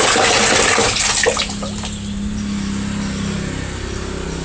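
Water running and splashing, cutting off about a second in, then a faint steady low hum.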